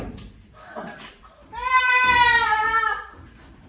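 One long, high-pitched vocal cry from a performer, held steady for about a second and a half and dropping slightly in pitch at its end, starting a little under two seconds in.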